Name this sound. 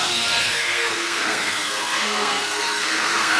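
angle grinder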